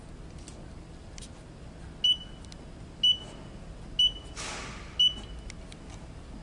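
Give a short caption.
Keypad on a programmable guillotine paper cutter's control panel beeping as its buttons are pressed.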